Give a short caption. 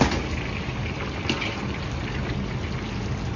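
Breaded chicken pieces deep-frying in a wok of hot oil, giving a steady sizzling bubble. A few sharp metal clinks come through it.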